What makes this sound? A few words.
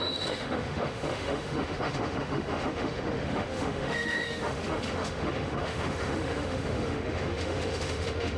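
steam train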